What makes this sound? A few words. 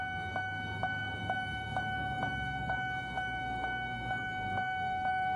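crossing bell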